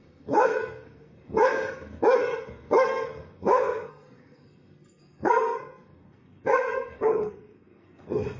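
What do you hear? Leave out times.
A Labrador-type dog barking out of a window, about twenty loud barks in quick bursts.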